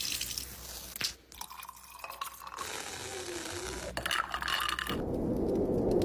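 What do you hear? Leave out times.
A string of separate wet, squishy sounds, cut one after another: a soapy, foam-soaked bristle brush being squeezed and rubbed, and a fingertip pressing into whipped cream.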